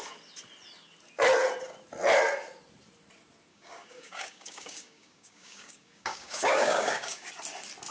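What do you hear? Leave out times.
A Dogo Argentino and a Leonberger play-fighting with dog vocalisations.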